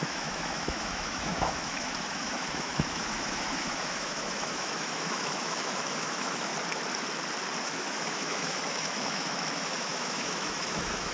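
Small woodland stream splashing steadily over rocks in little cascades and trickles.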